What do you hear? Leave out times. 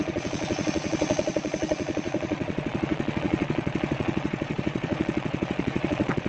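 Engine-driven homemade table circular saw running steadily while its blade cuts coconut wood.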